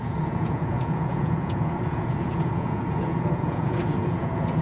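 Steady low rumble of a Boeing 737 MAX 8's engines and airflow heard inside the cabin while the jet taxis. A faint steady whine runs under it, and a few light clicks come through.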